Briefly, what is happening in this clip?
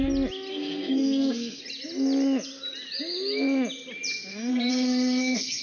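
A herd of cattle mooing, many long overlapping calls one after another, with faint bird chirps in the background.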